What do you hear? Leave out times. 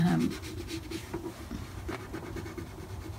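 Soft 4B water-soluble graphite pencil faintly scratching and rubbing across cold-pressed watercolour paper as dark tones are worked into the painting.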